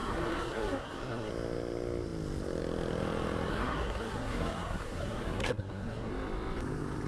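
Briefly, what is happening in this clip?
Single-cylinder Hero XPulse 200 motorcycle engine under way.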